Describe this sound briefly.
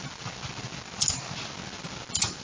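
Computer mouse button clicking: five short double ticks spread unevenly.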